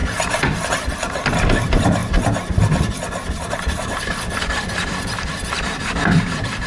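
Sharpening stone on the arm of a Wicked Edge guided sharpener scraping along a clamped chef's knife's edge in short back-and-forth passes: test passes to find the sharpening angle. A sharp click about six seconds in.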